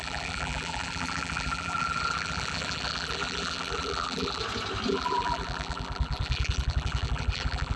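Ransomes MG-5 crawler tractor's single-cylinder engine running with an even, rapid beat that grows louder and more distinct about six seconds in.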